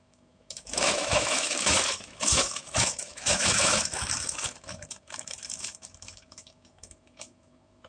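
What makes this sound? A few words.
plastic bag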